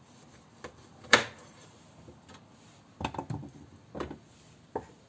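Knife slicing oranges on a wooden cutting board: a sharp knock about a second in, then a quick cluster of knocks and rubs around three seconds in and two single knocks after.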